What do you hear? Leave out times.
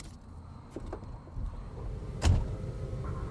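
Someone getting out of a car.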